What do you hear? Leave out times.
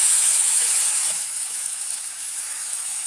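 Vegetable crêpe batter sizzling in a hot, oiled frying pan.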